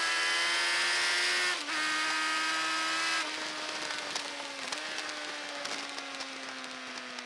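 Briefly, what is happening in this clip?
Motorcycle engine under hard acceleration on a track straight.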